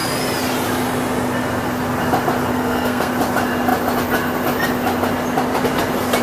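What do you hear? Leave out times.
NJ Transit Multilevel bi-level passenger coaches rolling past close by.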